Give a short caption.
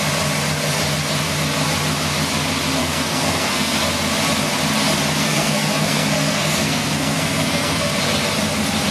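A 460 cubic-inch Ford big-block V8 with headers and two-chamber Flowmaster mufflers, idling steadily.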